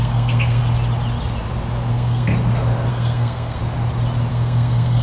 Scottish Borders, UK - Jacob Sheep
When I travelled to the Scottish Borders to run a workshop in knitting speaker pillows, I wanted to find some local fleece for making the stuffing. The fleece I found was on a nice flock of Jacob sheep, less than 10 miles from where we were staying! It's a lovely bouncy fleece, and the flock owners were really supportive of my project and allowed me to record the sheep so that I can play the sounds of the flock through the stuffing made from their wool. I love to connect places and wool in this way, and to create reminders that wool comes ultimately from the land. In this recording, the shy sheep kept evading me, as I wandered amongst them with 2 sound professional binaural microphones mounted on a twig with some cable-ties. The mics were approx 25cm apart, so not exactly stereo spaced, but hopefully give some impression of the lovely acoustics of this field, flanked on all sides with trees, and filled with ewes and their still-young lambs.
United Kingdom, European Union